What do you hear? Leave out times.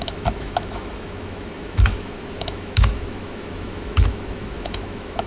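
Computer keyboard keys and mouse buttons pressed at an irregular pace, about fifteen short clicks, some with a dull thud, as shortcut keys are used to extrude and move faces in 3D modelling software. A faint steady hum runs underneath.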